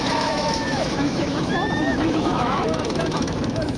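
Riders' voices, shouts and squeals over a steady noisy rumble from the roller coaster car as it tips over the edge of the vertical drop.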